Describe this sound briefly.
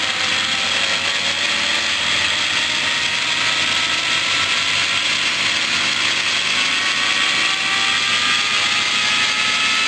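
Homemade belt-driven generator rig spinning up: a rattling mechanical run with a whine that rises slowly in pitch and grows louder as the machine gathers speed and its output comes up.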